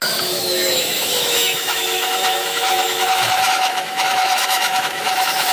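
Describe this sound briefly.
A few light knocks as a pine board is handled.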